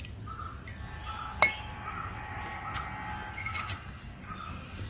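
A small glass cup clinks once against the rim of a glass jug about one and a half seconds in, ringing briefly, with a fainter tap near the four-second mark. Under it, faint short chirps repeat about once a second.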